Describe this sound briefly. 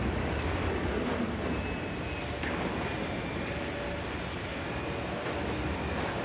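Liebherr 974 demolition excavator working its attachment into a steel oil tank: a steady din of the machine's engine and hydraulics with grinding, scraping steel and faint high squeals.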